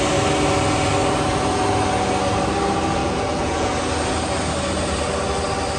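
Freeport SGS-1632AHD surface grinder running with its spindle and grinding wheel turning: a steady hum carrying several steady tones over a hiss. There is no extra noise from the spindle while the wheel works, a sign of a sound spindle.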